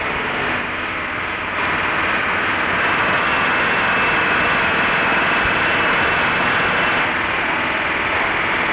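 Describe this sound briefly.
Steady hiss and hum of an early film sound recording, with no distinct events. Its level shifts a few times.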